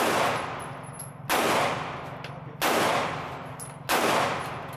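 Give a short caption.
9mm Smith & Wesson M&P 2.0 pistol firing slow, aimed single shots.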